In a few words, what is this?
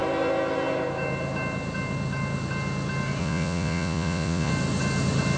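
train horn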